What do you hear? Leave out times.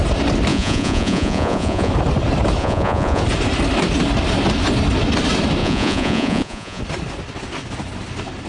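Pakistan Railways passenger train running at speed: steady wheel and rail noise heard from an open carriage window beside the coaches.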